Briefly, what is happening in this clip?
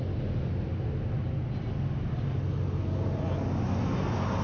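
Road traffic passing close by.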